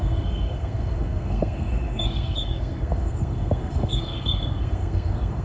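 Steady low background rumble with a few faint, short high chirps, the clearest about two and four and a half seconds in.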